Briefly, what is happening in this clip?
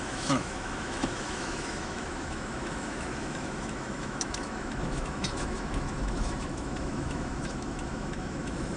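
Moving car heard from inside the cabin: steady engine and road noise, with a few light clicks and rattles.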